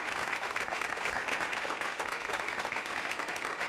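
A room of dinner guests applauding, many hands clapping steadily.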